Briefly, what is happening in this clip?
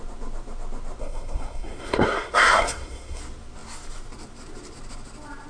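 Pencil shading on sketchbook paper: soft scratchy strokes.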